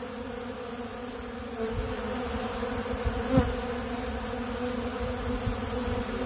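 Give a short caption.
Honeybees buzzing in numbers as they fly around and feed at a pollen feeder: a steady, even hum. A few sharp ticks stand out.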